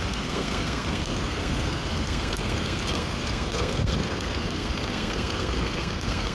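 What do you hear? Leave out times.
Steady hiss-like background noise with a few faint clicks.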